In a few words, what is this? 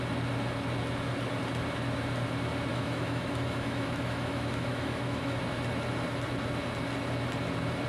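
welding arc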